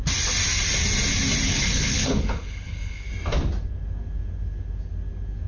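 Compressed air hissing out of a train's pneumatic system for about two seconds, cutting off abruptly, then a shorter sharp puff about a second later, over the low rumble of the train.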